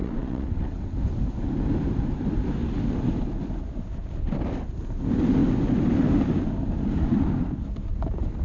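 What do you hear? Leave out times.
Wind rushing over the microphone during a run down groomed snow.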